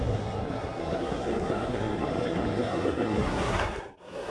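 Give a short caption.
Ocean surf breaking and washing in shallow water, swelling and easing wave by wave, with wind buffeting the microphone.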